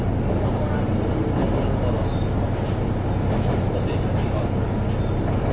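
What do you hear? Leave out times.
Mizushima Rinkai Railway MRT300 diesel railcar running with its engine under power.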